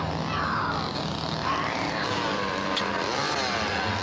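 An engine runs steadily on a film soundtrack, most likely the truck's. A sharp clack comes about three seconds in, then the engine revs up and down near the end.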